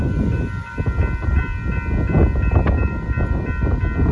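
Railroad grade-crossing warning bell ringing steadily as the crossing gates lower, over heavy wind buffeting on the microphone and the low rumble of an approaching freight train.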